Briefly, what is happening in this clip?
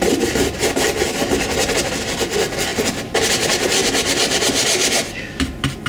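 A flat paintbrush dry-brushing white acrylic paint across a textured canvas, in rapid scratchy back-and-forth strokes.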